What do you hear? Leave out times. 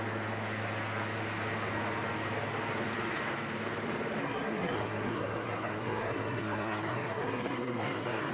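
Eurocopter Puma helicopter holding close overhead while carrying a heavy slung load, its rotors and turbine engines making a loud, steady drone over a constant low hum.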